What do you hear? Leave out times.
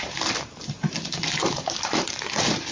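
Clear plastic wrapping crinkling and rustling as it is pulled off a boxed set by hand. The crackling is irregular.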